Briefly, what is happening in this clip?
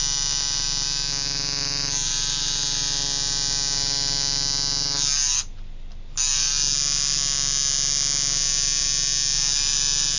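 Coil tattoo machine buzzing steadily as it lines a tattoo outline into skin.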